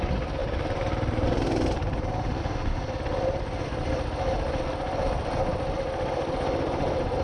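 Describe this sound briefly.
A vehicle's motor running at a steady pitch under a loud, even rush of wind on the moving camera.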